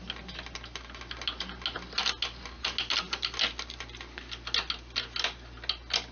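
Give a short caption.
Small metal parts of a reloading press, the swage rod and its bracket, clicking and clinking as they are worked by hand.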